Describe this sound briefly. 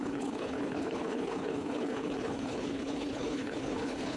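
Steady wind and road noise on a bicycle-mounted camera's microphone while riding in city traffic.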